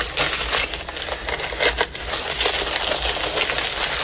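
Plastic packaging crinkling and rustling as it is handled, with irregular crackles all through.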